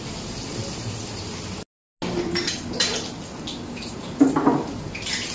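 Cooking at a stovetop pan: scattered clinks and splashy, watery noises from the pan and utensils. The sound cuts out completely for a moment about one and a half seconds in, and the loudest clatter comes about four seconds in.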